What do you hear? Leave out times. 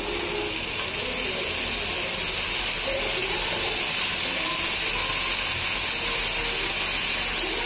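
Diced potatoes sizzling in hot oil in a steel kadai, the sizzle growing steadily louder.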